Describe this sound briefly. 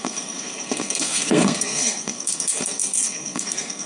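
Kitchen containers being handled: a white plastic flour tub and a steel bowl.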